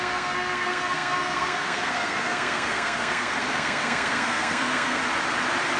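Rubber-tyred Montreal Metro train moving alongside the platform: electric traction motors whine in tones that shift in pitch, under a rushing noise of tyres and running gear that grows louder.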